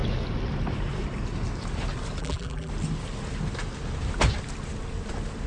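Yamaha outboard motor of a pontoon boat running slowly as the boat comes alongside a dock, with wind rumbling on the microphone. A single sharp knock about four seconds in.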